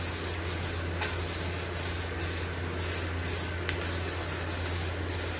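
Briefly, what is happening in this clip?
Aerosol can of Rust-Oleum Peel Coat rubberized coating spraying in long passes, laying down a wet coat: a steady hiss, broken now and then by brief pauses as the nozzle is let off.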